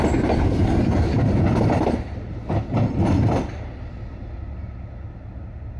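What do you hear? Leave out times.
Train of Mk3 passenger coaches, with Class 68 diesel locomotive 68017 in the consist, passing close at speed.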